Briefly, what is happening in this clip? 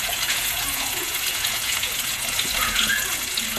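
Chicken pieces deep-frying in a pot of hot oil: a steady sizzling hiss with fine crackling.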